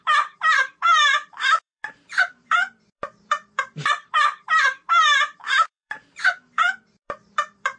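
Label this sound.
bird call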